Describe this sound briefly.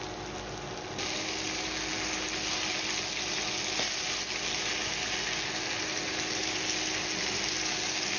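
Food frying in hot oil in a pan.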